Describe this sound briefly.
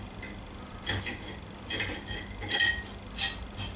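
Irregular light metallic clicks and clinks of a tap and tap wrench being worked by hand through a welded-on steel captive nut held in a bench vise, cleaning up its dirty thread.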